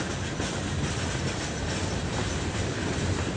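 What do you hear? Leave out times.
Freight cars (boxcars, tank cars and covered hoppers) rolling past at low speed, with the steady rumble of the train and wheels clicking over the rail joints.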